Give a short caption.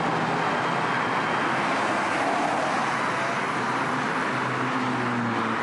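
Steady freeway traffic noise: a continuous wash of cars and trucks passing at speed, with faint wavering engine and tyre tones through it.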